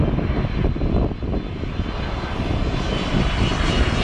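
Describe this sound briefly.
ANA Boeing 767-300ER jet airliner passing low overhead on landing approach, its twin General Electric CF6 turbofans running at approach power.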